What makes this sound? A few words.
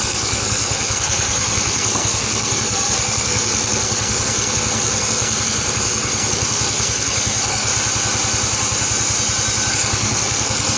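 band saw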